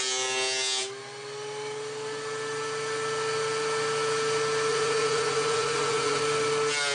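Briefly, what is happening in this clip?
Benchtop thickness planer running and planing southern yellow pine boards. While a board is cutting.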